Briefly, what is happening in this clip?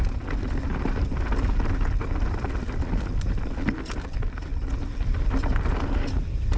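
Mountain bike descending a dirt singletrack at speed: tyres rolling over loose dirt and gravel, with frequent clattering and knocks from the bike over rough ground. Wind buffets the microphone throughout.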